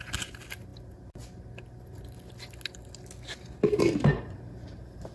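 A glass lid is set down on a glass mixing bowl with one sharp clink and a brief ring a little under four seconds in, covering the marinated chicken to trap charcoal smoke. A few faint clicks of metal tongs setting a foil cup into the bowl come in the first second.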